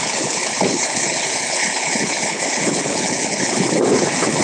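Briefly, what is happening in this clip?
A concrete truck's diesel engine running steadily.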